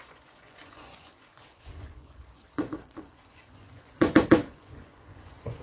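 Wooden spatula stirring rice in a nonstick pan, followed by a quick run of loud knocks about halfway through, from the spatula struck against the pan, and one more knock near the end.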